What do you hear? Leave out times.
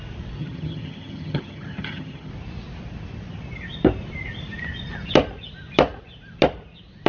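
Wooden mallet with a cottonwood head striking the back of a metal splitting blade set in a log round to split it: a few scattered blows.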